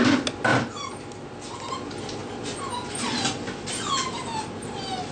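Basenji whining and whimpering in short, falling cries, repeated every half second to a second. Two loud sharp sounds come near the start.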